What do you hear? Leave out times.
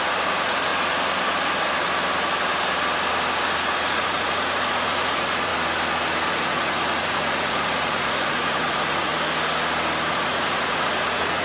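Small high-wing propeller airplane's engine running steadily, heard from inside the cabin as an even, unchanging noise with a few steady hums.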